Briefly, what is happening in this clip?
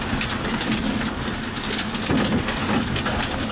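Torrential rain beating on the roof and windshield of a car, heard from inside the cabin: a dense run of sharp individual hits over a steady hiss.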